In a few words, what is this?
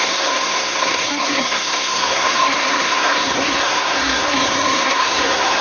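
reciprocating saw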